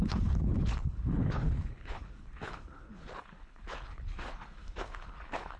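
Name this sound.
footsteps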